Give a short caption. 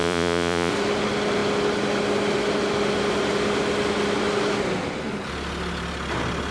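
Heavy vehicle engine running steadily at idle.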